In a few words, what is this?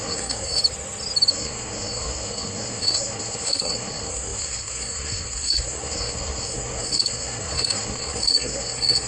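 crickets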